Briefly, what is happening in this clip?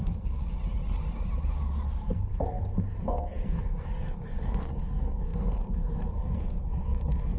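Steady wind rumble and riding noise on a bike-mounted camera's microphone while racing a bicycle off-road.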